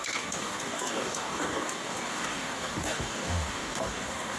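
Scattered light metallic clicks and taps as an Allen key is fitted and turned on the fittings of a vintage Isomoto motorcycle engine, over a steady faint hiss.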